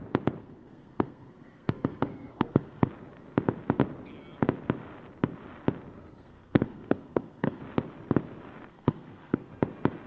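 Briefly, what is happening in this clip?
Aerial fireworks display: shells bursting in a rapid, dense barrage of sharp bangs.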